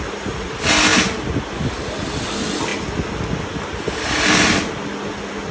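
Steady low hum and rumble of a garment sewing room, with two brief half-second rushes of noise, about half a second in and near the end.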